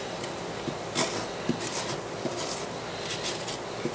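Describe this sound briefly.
Fresh wasabi root being rubbed in circles on a sharkskin grater.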